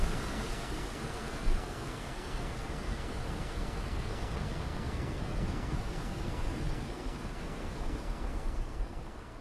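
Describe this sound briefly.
Moderate wind blowing through trees and bushes.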